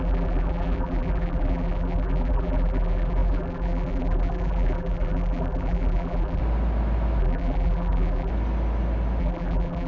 Marengo – SNCF, Toulouse, France - SNCF station
station, train, street, road, car, people
Occitanie, France métropolitaine, France, 5 November, 15:30